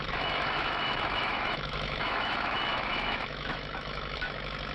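Powered railroad spike-driving machine working on the track: a harsh mechanical noise in stretches of one to two seconds, with three short breaks between them.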